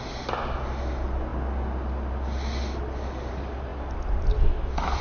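Wind on an outdoor microphone: a steady low rumble with three short gusts of hiss, the last near the end, and a louder stretch in the final second and a half with a few faint sharp clicks.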